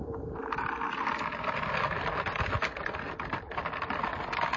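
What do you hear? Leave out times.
Hard plastic wheels of a child's toy ride-on motorcycle rolling and scraping over asphalt and concrete as it is pushed up onto a curb, with a few short knocks.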